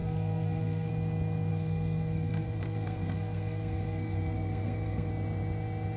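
Robinson R22 helicopter engine and rotor running at warm-up RPM while the throttle is brought to 75%, heard as a steady low hum. One low tone in the hum drops out a little under two and a half seconds in, and a few faint clicks come around the same time.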